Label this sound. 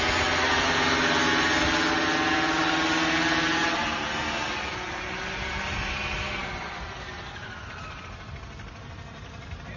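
paramotor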